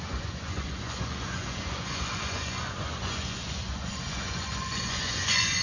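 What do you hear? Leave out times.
Freight train autorack cars rolling past close by: a steady rumble of wheels on rail, with high-pitched wheel squeal coming and going.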